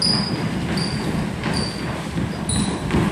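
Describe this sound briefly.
Gloved punches landing on focus mitts and pads in a boxing gym: a long run of quick dull smacks, with voices talking underneath.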